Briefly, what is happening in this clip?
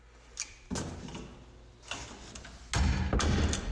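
A door being shut: a few light knocks and bumps.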